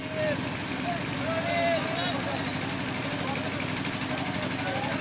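An engine running steadily with a fast low pulsing, under the scattered chatter of a crowd of people.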